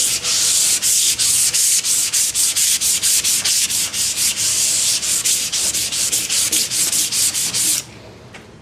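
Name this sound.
router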